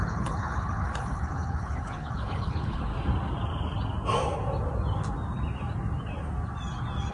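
A man blowing out one sharp, hissing breath about four seconds in, mid-set of resistance-band curls, over steady low background noise. Faint bird chirps come near the end.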